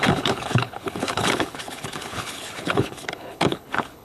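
Cardboard boxes and an air-rifle hand pump being handled: a string of scrapes, rustles and light knocks, busiest in the first second and a half and again about three and a half seconds in.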